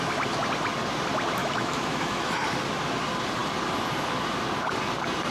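Air bubbling and gurgling out of the return lines into the fluid-filled reservoir of a brake master cylinder as its piston is pushed in by hand during bench bleeding: the air is being purged from the cylinder. Small bubbling pops come and go over a steady hiss, with a cluster near the end.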